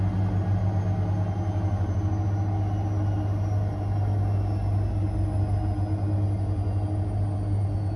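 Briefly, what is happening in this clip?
Bendix front-loading washing machine in its final spin, with an unbalanced load, its drum and motor running steadily with a faint high whine that slowly falls in pitch, over a steady low hum.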